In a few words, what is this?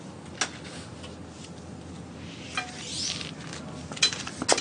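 high heels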